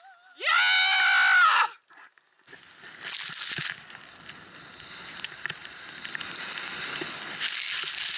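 A loud yell, then a second, longer shout about half a second in. From about two and a half seconds in comes a steady rushing hiss of wind and snow that slowly grows louder as the rider descends through deep powder.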